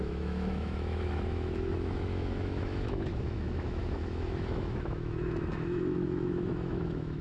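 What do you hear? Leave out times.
Pit bike engine running under way.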